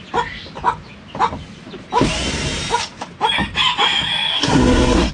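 Hens clucking in short regular calls, then a cordless drill-driver whirring in several short bursts from about one and a half seconds in as screws are backed out of wood.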